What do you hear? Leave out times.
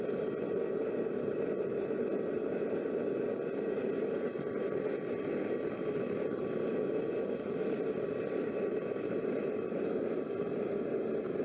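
Homemade propane burner firing into a refractory-lined forge: a steady rushing noise with faint steady tones above it.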